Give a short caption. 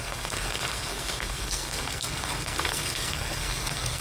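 Steady light rain under an umbrella, a soft hiss scattered with sharp ticks of single drops striking the umbrella and wet pavement.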